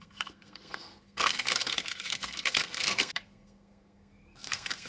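Felt-tip marker scratching quickly over paper pressed against metal, with the paper rustling under the hands. There is a dense run of scratchy strokes from about one and a half seconds in, lasting some two seconds, then another short run near the end.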